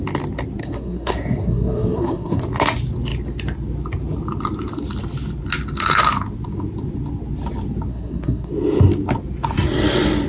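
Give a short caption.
Hard-boiled eggshells being cracked and peeled off by hand, with scattered faint crackles and sharper crunches of shell.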